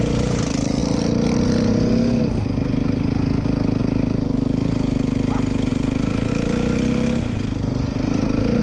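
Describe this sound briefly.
Honda CRF 450 dirt bike's single-cylinder four-stroke engine running under way, revving up and easing off a few times.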